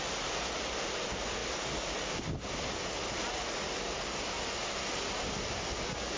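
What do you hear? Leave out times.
Steady rush of the churning wake behind a car ferry's stern, with wind buffeting the microphone.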